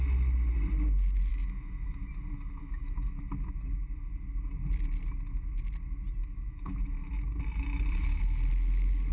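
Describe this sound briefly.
Caterham Roadsport 175's engine and exhaust heard from its open cockpit, with wind rush on the microphone.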